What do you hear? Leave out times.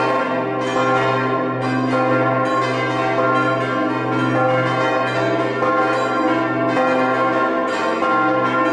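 Church tower bells ringing in a full peal: several bells struck over and over, their strikes overlapping continuously, with a deep hum held steady beneath.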